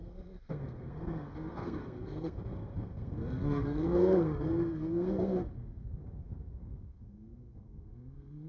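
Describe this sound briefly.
Off-road race cars' engines revving hard as they accelerate along a dirt track, the pitch climbing and dropping back with each gear change.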